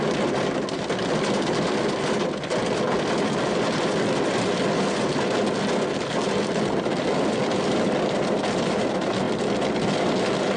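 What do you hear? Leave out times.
Dense hail, stones a little over 1 cm across, and heavy rain pelting a car's roof and body, heard from inside the car as a steady drumming made of countless small hits.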